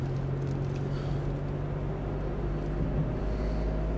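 Car engine and road noise heard from inside the cabin while driving: a steady low hum and rumble.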